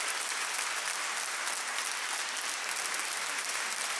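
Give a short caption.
Large audience applauding steadily, many hands clapping together.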